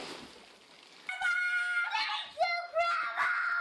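Children squealing with excitement: several long, high-pitched squeals, the first starting a little over a second in.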